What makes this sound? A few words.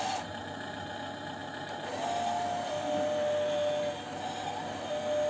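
RC truck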